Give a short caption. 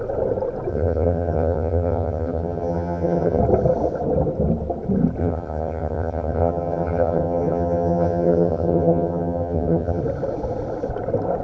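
Scuba regulator breathing underwater.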